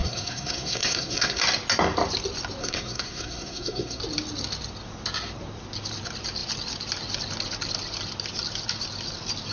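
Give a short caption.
Metal fork beating eggs in a porcelain bowl: quick, continuous clinking and scraping of the tines against the bowl.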